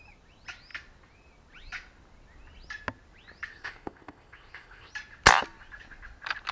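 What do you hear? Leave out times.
A flock of chachalacas calling, many birds at once in overlapping bouts that swell and fade.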